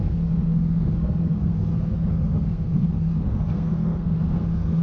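Outboard motor of a Bar Crusher 490C plate-aluminium boat running at steady cruising speed, a constant hum over the rush of the hull through the water, with wind buffeting the microphone.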